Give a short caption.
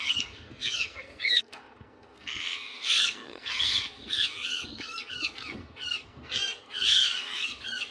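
Indian ringneck parakeet calling.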